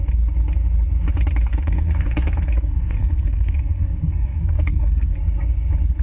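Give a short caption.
Low, steady rumble of a Suzuki Samurai's engine and drivetrain as it crawls along a rutted dirt trail, picked up by a GoPro mounted on the vehicle.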